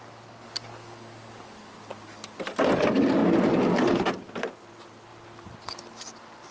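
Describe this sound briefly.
Rear sliding side door of a Citroën Berlingo van being unlatched and slid open along its runner.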